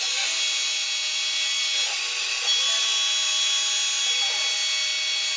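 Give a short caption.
CNC router milling aluminium with an end mill: a steady high spindle whine and cutting noise.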